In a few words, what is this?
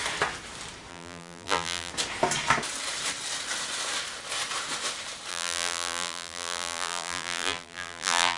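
plastic packaging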